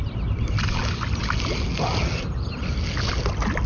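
Water splashing and trickling over a low, steady rumble.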